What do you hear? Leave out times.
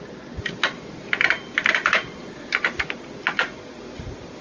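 Apple IIe keyboard being typed on: several short bursts of keystrokes.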